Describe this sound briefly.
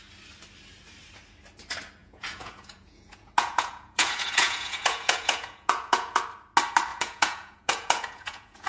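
Plastic toy vehicles being handled and moved on a tabletop.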